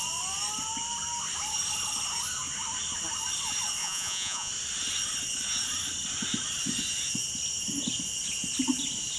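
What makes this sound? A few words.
green pigeon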